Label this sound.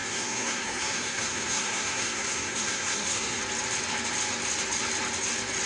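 lathe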